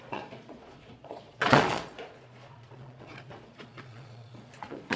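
A loud bang about two seconds in and a smaller sharp knock near the end, with a steady low hum starting after the first bang.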